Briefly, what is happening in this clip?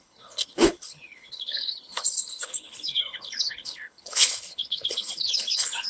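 Songbirds singing in a spring woodland: short trilled phrases repeated again and again with pauses between them.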